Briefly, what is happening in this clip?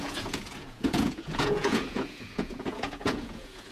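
Tools and junk being handled and shifted onto a pile: a run of irregular knocks, clanks and scrapes.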